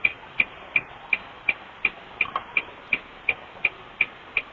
Sound effects > Vehicles
A muffled version of the blinker for switching lanes.